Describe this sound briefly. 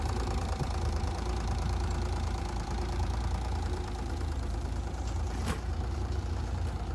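Vintage tractor's engine running steadily under load as it pulls a mounted plough through stubble.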